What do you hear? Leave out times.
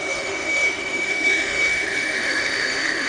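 Woodworking bandsaw running, a steady machine noise with a high whine held throughout.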